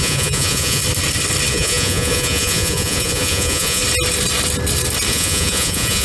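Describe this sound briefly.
Small 120-volt inverter stick welder arc welding overhead on a steel trailer crossmember.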